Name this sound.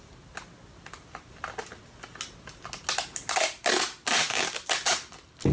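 wrapping paper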